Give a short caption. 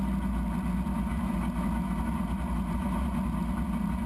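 Drag car's engine idling steadily, heard from inside the cabin, loud and even with only small shifts in pitch.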